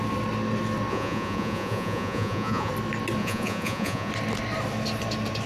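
Steady low hum with a thin high tone over it, and a quick irregular run of sharp clicks about three seconds in, followed by fainter ticks near the end.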